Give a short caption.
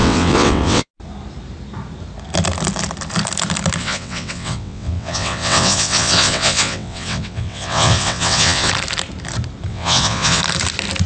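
Slime being handled in three short clips. First, fluffy green slime is squeezed by hand with a dense crackle.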